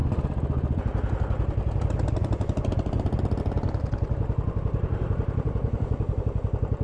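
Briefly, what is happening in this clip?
Royal Enfield Classic's air-cooled single-cylinder engine running at low revs with an even thumping beat, as the bike is ridden slowly.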